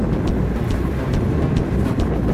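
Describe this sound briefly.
The boat's engine running with a steady low rumble.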